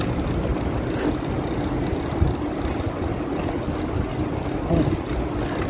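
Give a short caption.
Steady wind rush over the microphone with tyre rumble from a bicycle rolling along a paved path.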